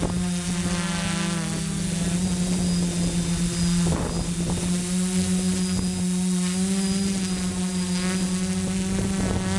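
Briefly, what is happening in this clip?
DJI F450 quadcopter's motors and propellers buzzing steadily as it climbs, heard from the camera on the airframe.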